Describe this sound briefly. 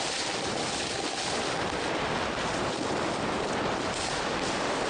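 Loud, steady rush of wind on the microphone mixed with snow hissing and scraping underfoot while sliding fast down a snowy slope.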